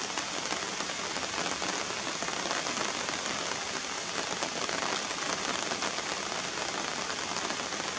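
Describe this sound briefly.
Steady rain falling and splashing on wet ground and standing puddles.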